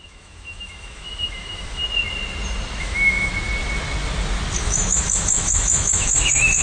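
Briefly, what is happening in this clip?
Birdsong and insect chirping fading in and out. Long whistled bird notes come early and again later.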